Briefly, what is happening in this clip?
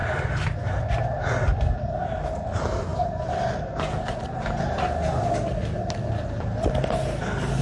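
Hands handling a clear plastic container and a cloth bag.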